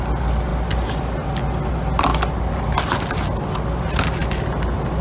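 Small souvenirs handled on a table: a few short clicks and rustles of a plastic box and paper cards being picked up and set down, the loudest a little past two seconds in, over a faint low hum.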